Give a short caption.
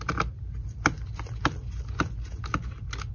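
Irregular small clicks and taps of a screwdriver and gloved hands working screws out of a laptop's plastic bottom case, over a steady low hum.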